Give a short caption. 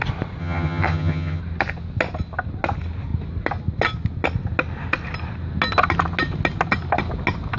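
Knife blade chopping and prying into rotten tree bark.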